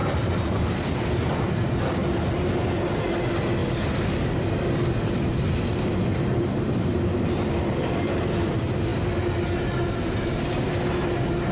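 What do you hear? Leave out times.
Double-stack container freight train rolling past at close range: a steady, even rumble of steel wheels on the rails, with a thin steady tone held underneath.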